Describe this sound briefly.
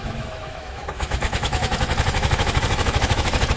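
A few scissor snips.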